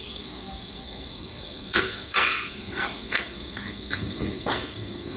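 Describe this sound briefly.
Scattered light clicks and knocks of hand tools being handled against a steel tool rack.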